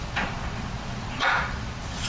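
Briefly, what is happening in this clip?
Number cards being hung onto the pegs of a pegboard and handled, making a series of short taps and clacks, about eight in all.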